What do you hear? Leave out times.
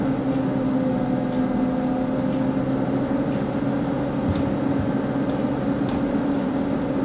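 Steady low hum and hiss of background noise.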